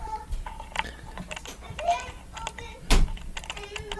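Small clicks and clatter of metal lock-picking tools being handled while one pick is swapped for a thinner hook and slid into the lock's keyway, with one louder knock a little after three seconds.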